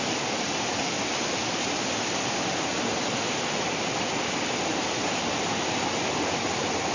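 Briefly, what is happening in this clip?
Small waterfall on a rocky mountain stream, water cascading over boulders in a steady, unbroken rush.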